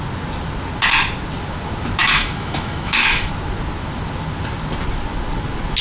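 A computer mouse's scroll wheel clicking in three short bursts about a second apart, with a fainter one near the end, over a faint steady background hiss.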